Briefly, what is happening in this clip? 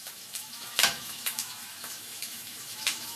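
Pork belly slices frying in butter in a non-stick pan: a steady sizzle with frequent sharp pops and crackles, the meat nearly cooked through.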